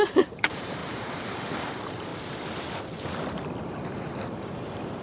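Steady wash of small waves on a sandy shore, with wind blowing across the microphone.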